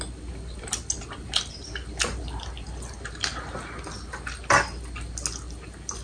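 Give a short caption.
A person chewing a jalapeño pepper: faint wet chewing and mouth clicks.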